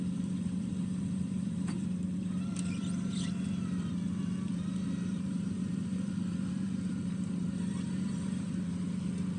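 Boat engine running at a steady, constant drone.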